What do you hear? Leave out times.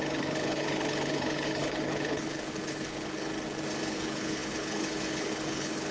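Film projector running: a steady mechanical whirr with a held hum.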